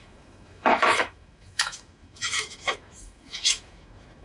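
Stiff paper picture cards being handled: a loud rustling scrape about half a second in, then several shorter, softer rustles as the cards are shifted.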